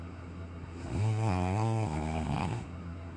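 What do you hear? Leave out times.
A man snoring loudly in deep sleep, mouth open and lying on his back.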